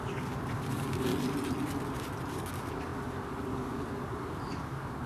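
A steady low buzzing drone, with a few faint high chirps over it.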